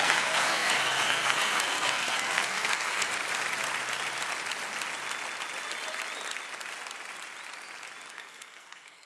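Audience applauding, fading out steadily to silence near the end.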